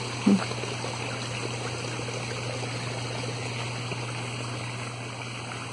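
Steady trickle and flow of running water in a small garden stream fed by ponds.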